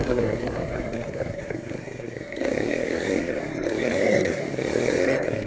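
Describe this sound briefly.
Quad bike (ATV) engine running under way, its pitch shifting with the throttle.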